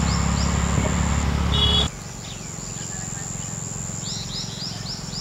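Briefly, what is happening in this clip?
Outdoor woodland ambience: a steady high-pitched drone, repeated short falling bird chirps and a low rumble.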